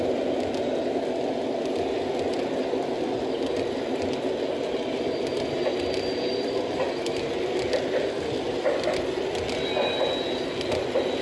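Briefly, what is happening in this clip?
O-gauge model train rolling past on three-rail track: a steady rumble of wheels and motors.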